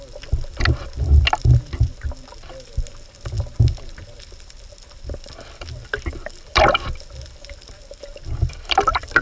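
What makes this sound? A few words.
water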